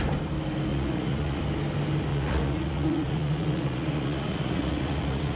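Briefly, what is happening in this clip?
Kubota SSV75 skid steer's diesel engine running at a steady speed while it spreads straw bedding, with a few faint knocks of the machine working.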